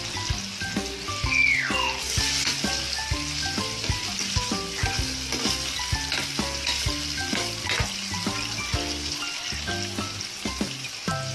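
Tofu cubes frying in hot oil in a wok, a steady sizzle with scattered sharp pops and clicks as a spatula stirs them.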